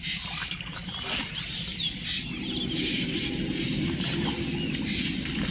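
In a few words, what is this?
birds and wading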